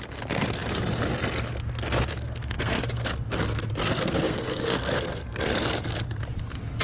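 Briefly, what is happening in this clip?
Rustling and crinkling of plastic snack wrappers and packets being handled and stacked on the shelves of a small cabinet, over a steady low hum.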